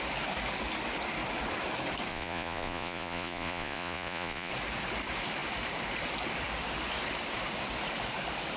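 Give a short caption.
Flood-swollen, muddy stream rushing steadily through a narrow stone-walled channel.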